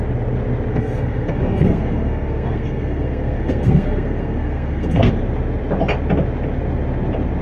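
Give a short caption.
A heavy vehicle's engine idling in a steady low rumble, with a handful of short metal clanks.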